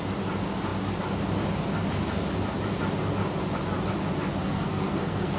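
A steady low hum, even throughout, with no other distinct sound.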